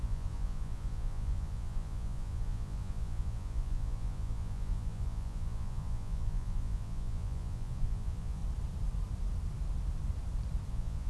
02:00 Berlin, Tempelhofer Feld
Deutschland